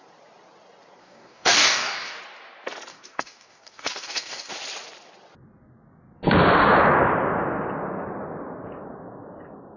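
A 6.5 PRC rifle shot about one and a half seconds in, its report dying away over a second or so, followed by a few clicks and a short hiss. About six seconds in comes a second, duller and longer report that fades slowly away.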